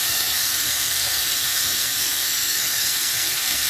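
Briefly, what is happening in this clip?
Diced chicken sizzling steadily as it browns in a non-stick frying pan over medium-low heat, with a few faint pops of spitting fat.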